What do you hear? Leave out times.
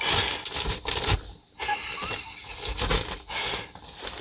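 A cat scratching and rustling a fabric blanket as it rubs and rolls on it, excited by catnip.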